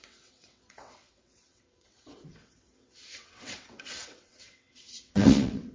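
Knitting needles and wool yarn being worked by hand: soft rustling and small clicks as stitches are made. Near the end comes one short, dull thump, the loudest sound.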